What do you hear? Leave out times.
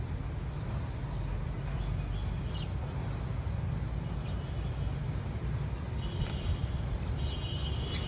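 A steady low rumble throughout.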